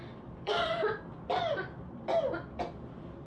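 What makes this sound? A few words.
cough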